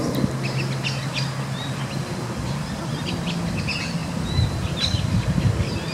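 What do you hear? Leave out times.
Outdoor ambience: birds chirping in short, high calls.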